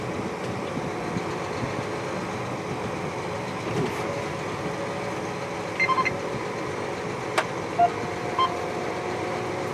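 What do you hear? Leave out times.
John Deere 8235R tractor's six-cylinder diesel running steadily as it drives slowly, heard from inside the cab. A few short beeps sound over the engine past the midpoint.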